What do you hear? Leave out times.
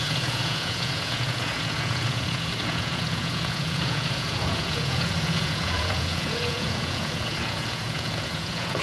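Cauliflower florets frying in hot oil in an aluminium kadai, sizzling steadily, while a metal spatula stirs them, scraping and clicking against the pan now and then.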